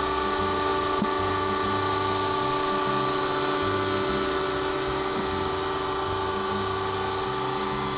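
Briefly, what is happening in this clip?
Electric RC helicopter, a Thunder Tiger Mini Titan in an Agusta 109 scale body, hovering: a steady high-pitched motor and gear whine with rotor hum.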